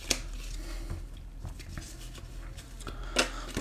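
Trading cards being slid across one another in the hand: faint card-on-card rustling with a sharp snap about a third of a second in and another small click near the end.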